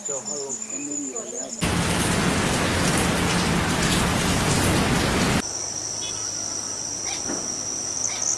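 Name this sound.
insect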